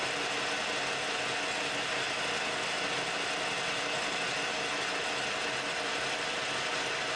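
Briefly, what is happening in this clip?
Colchester lathe running in reverse, its headstock gears whining steadily while a single-point tool cuts a 4-degree taper on the back of a spinning workpiece.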